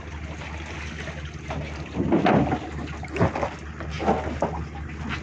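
Several knocks and thumps of containers and bags being handled, the loudest about two and a half seconds in, over a steady low hum.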